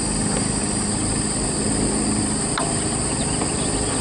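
Steady high-pitched drone of insects in outdoor vegetation, with a single sharp click a little past halfway.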